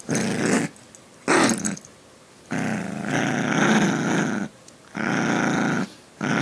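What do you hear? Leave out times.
Small dog growling possessively over a stuffed toy monkey as a hand tries to pull it away.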